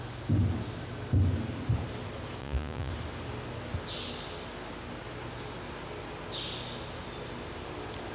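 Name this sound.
PA system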